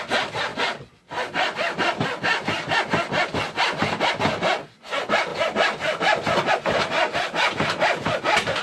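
Handsaw cutting through a cedar tabletop board with quick, even back-and-forth strokes, pausing briefly about a second in and again about five seconds in.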